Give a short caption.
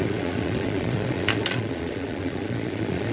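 A steady hum and hiss of kitchen noise throughout.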